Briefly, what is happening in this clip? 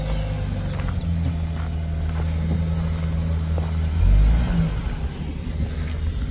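A motor vehicle's engine running.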